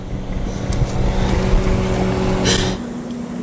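A boat motor running steadily with a low hum, a sharp click about two and a half seconds in, then a quieter steady hum.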